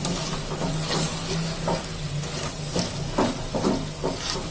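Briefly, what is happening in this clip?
A wooden spatula stirs and scrapes chicken pieces around an aluminium pot while the spiced masala sizzles as it fries down.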